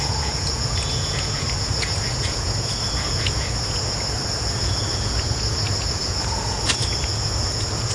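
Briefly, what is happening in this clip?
Steady high-pitched drone of insects in the forest.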